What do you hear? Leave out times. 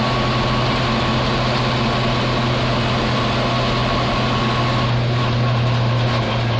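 1952 GMC XM211 truck driving at a steady cruise: the engine and drivetrain run with a constant low hum and road noise, heard from inside the cab.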